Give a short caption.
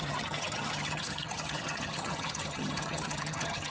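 Hot maple syrup running steadily from the evaporator's draw-off valve into a filter bag and trickling through into a stainless steel pot, with a few light knocks along the way.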